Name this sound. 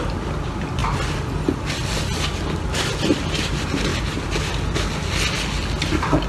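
paper napkin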